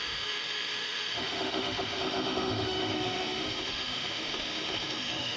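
Electric angle grinder running with its disc grinding on metal. About a second in, its note drops and turns rougher as the disc bears down on the work. It stops abruptly near the end.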